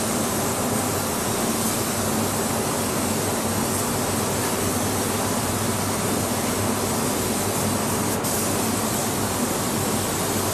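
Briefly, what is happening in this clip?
Steady hiss of compressed air from a gravity-feed spray gun laying primer on a truck cab, over the rush and hum of the paint booth's ventilation.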